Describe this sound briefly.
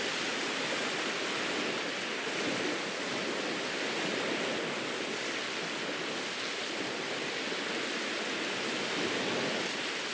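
Ocean surf washing onto a beach.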